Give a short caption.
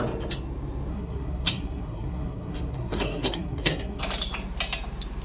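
Truck-mounted loader crane at work, a steady low engine and hydraulic hum with repeated sharp metal clanks and knocks as a steel rack of window frames is lifted on its strap.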